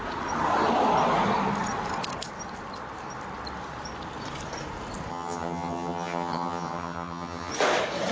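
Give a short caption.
Cars passing on a city street, heard while riding a bicycle.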